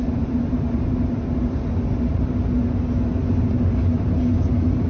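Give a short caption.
Inside the carriage of a Sydney Trains Millennium (M set) electric train under way: a steady rumble of wheels on the rails with a constant low hum.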